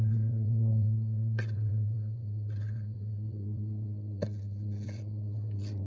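Shovel digging hard clay soil and tipping it into a metal wheelbarrow: a handful of short scrapes and knocks of the blade, with one sharper clank about four and a half seconds in. Under it all runs a steady low hum.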